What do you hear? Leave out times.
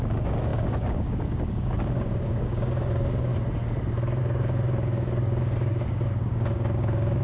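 Go-kart engine running steadily under way, a constant low drone with the pitch wavering slightly.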